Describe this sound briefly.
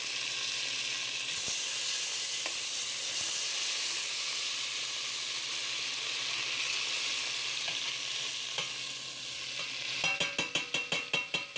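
Butter sizzling as it melts in a hot stainless-steel pot, a steady hiss.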